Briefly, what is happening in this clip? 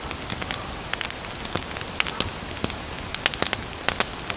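Wood fire crackling in a small twig-burning camp stove, the Warmbond BondStove Mini: irregular sharp pops and snaps.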